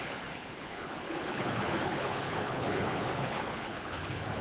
Saint-Clément-des-Baleines, France - blockhaus